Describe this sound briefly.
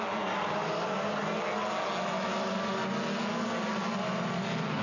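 A field of four-cylinder dirt-track stock cars racing together, several engines running hard at once. Their overlapping engine notes rise and fall steadily as the pack circles the oval.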